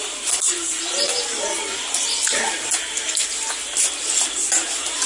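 Wet lip smacks and chewing clicks from mouths eating soft chhena sweets: about seven short, sharp smacks spread through, with faint mouth noise between.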